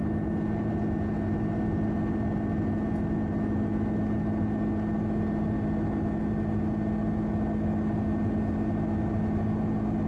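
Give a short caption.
Airbus A330 cabin noise in the climb: the steady hum of the jet engines and the rush of air past the fuselage, heard from a window seat, with several steady droning tones.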